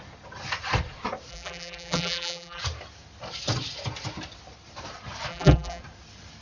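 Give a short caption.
Scattered knocks and clicks of an unpowered NAO humanoid robot's plastic shell and limbs as it is handled and folded into a crouching pose on a table.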